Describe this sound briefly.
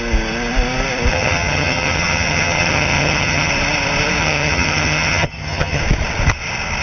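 KTM 200 SX two-stroke dirt bike engine running hard at speed, the pitch rising and falling with the throttle, under heavy wind rush on a helmet-mounted camera.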